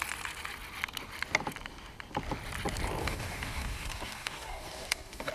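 Sounds aboard a fishing kayak on the water: a steady low rumble with water noise and scattered light clicks and knocks against the hull, with a brief hiss near the end.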